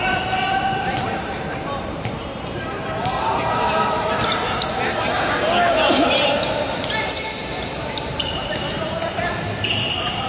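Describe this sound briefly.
Pickup basketball game on a hard court: a ball bouncing with scattered knocks of play, and players' voices calling out without clear words.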